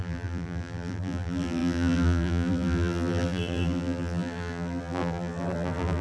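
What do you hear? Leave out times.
Bajaj Dominar 400's single-cylinder engine running.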